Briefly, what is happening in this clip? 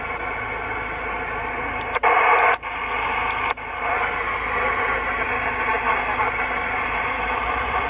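CB radio receiver on 27 MHz playing band-limited hiss with garbled voices coming through it, while the radio is retuned and switched to LSB single sideband. It sounds like searching for the other station. A few clicks and brief dropouts are heard as the settings change.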